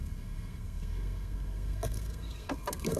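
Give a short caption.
Fishing rod rattling in a PVC rod holder as it is handled.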